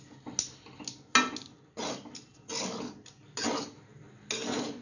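Spatula scraping and stirring semolina upma in a pan: a run of short scrapes and knocks against the pan, about one every three-quarters of a second.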